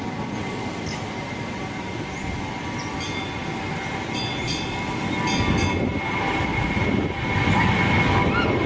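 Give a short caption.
Airbus A319 jet engines at takeoff power, heard from a distance.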